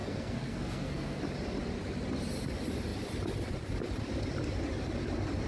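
Footsteps climbing granite stairs: sharp, irregular steps over a steady low rumble.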